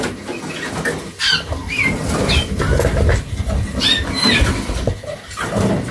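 Harzer Roller canaries giving short, high chirping calls, about half a dozen scattered through, over faint rustling and a few light knocks.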